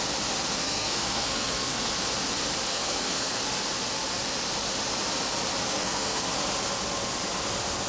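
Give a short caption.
Carton labeling machine running: its conveyor and motors give a steady hiss with a faint high whine.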